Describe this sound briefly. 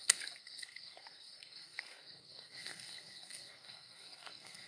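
Dry leaf litter rustling and crackling under a hand picking wild mushrooms off the forest floor, with a few sharp snaps.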